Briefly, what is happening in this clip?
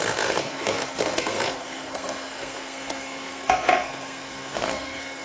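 Electric hand mixer running, its beaters whisking plum marmalade into whipped cream in a plastic bowl, with frequent clicks of the beaters against the bowl.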